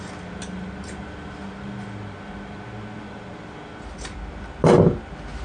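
Scissors snipping the corners of a sewn fabric tie: a few faint snips, then one louder knock about four and a half seconds in.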